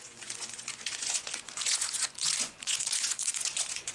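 Yu-Gi-Oh Dark Neostorm booster pack's foil wrapper crinkling as it is handled, a dense run of crackles that grows louder about a second in.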